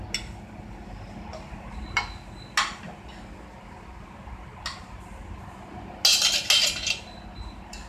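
Metal kitchen utensils and cookware clinking as a seared steak is moved from a skillet onto a plate: a few separate clinks, then a louder rapid clatter about six seconds in, over a steady low hum.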